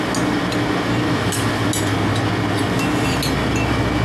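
A few faint, light clicks as metal tweezers handle a small copper piece, over a steady low hum.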